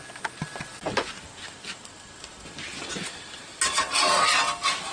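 Metal spatula scraping across the bottom of a cast iron skillet as it slides under a folded omelet to lift it out. A few light clicks come first, then a louder stretch of rasping scrapes about four seconds in.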